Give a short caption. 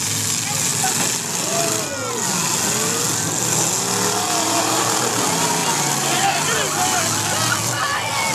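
Demolition derby cars' engines revving in the arena, under a grandstand crowd shouting and cheering with many voices at once.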